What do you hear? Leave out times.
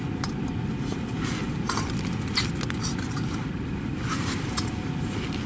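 Scattered light clicks and knocks of camping cookware being handled: a small gas burner being fitted onto a gas canister and a pot moved.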